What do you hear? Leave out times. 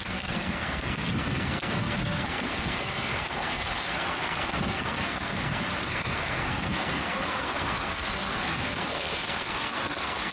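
Small waves lapping at a gravel lakeshore.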